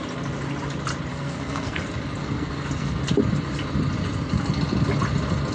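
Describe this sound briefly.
Hands squeezing and turning chicken pieces in a soy-sauce marinade in a pot.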